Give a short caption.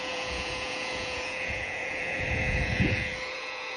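Corded electric drill running steadily with a polishing pad, buffing an iron surface: a constant motor whine over a rough rubbing hiss.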